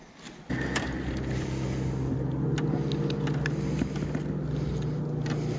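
A boat motor running at a steady pitch. It cuts in suddenly under a second in, with a few faint ticks over it.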